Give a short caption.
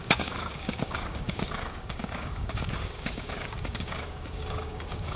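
Hoofbeats of a Thoroughbred horse cantering on sand footing, a steady repeating rhythm of dull thuds.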